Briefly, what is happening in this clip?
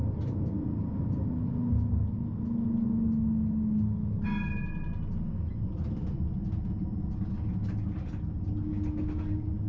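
Siemens Combino tram running along its track, heard from the driver's cab: a steady low running rumble with motor tones that shift in pitch, and repeated clicks of the wheels over rail joints and points.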